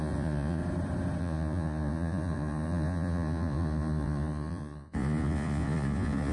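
Kubota DC-93 rice combine harvester working in the field, its diesel engine and threshing machinery a steady drone. The sound breaks off abruptly about four and a half seconds in and comes back a little louder.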